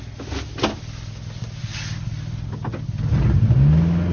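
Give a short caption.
Subaru Sambar kei truck's small four-cylinder engine pulling away and driving past. After a low rumble.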